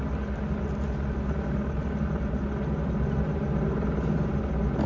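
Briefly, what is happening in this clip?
An engine idling steadily: a low rumble with a constant hum.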